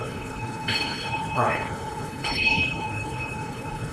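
Small brass hand bell struck twice, about a second and a half apart, each strike ringing on with a clear, steady tone. Each ding marks a person named for healing prayer.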